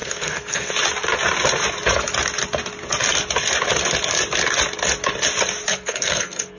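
Paper and plastic packaging being handled and put away, making a dense, irregular crackle of small clicks and rustles.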